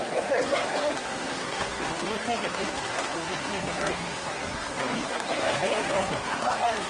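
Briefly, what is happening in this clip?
Indistinct, overlapping voices over a steady hiss of falling rain.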